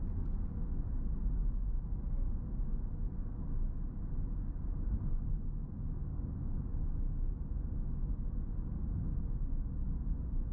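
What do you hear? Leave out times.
Interior cabin noise of a 2011 Škoda Octavia II with a 1.6 MPI petrol four-cylinder, driving at a steady pace: a continuous low rumble of engine and tyre noise heard from the driver's seat.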